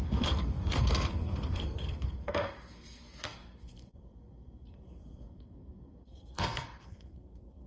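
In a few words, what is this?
knife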